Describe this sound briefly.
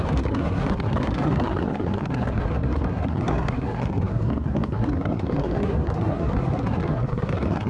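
Wind and road noise of a moving car, a steady rushing rumble.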